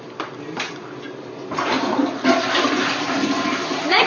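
A toilet flushing: two faint clicks, then rushing water that starts a little under two seconds in and grows louder.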